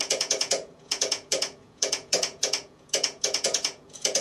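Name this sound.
relay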